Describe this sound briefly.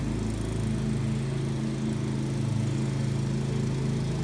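Walk-behind lawn mower's small engine running steadily while cutting tall grass, with a pulsing low hum.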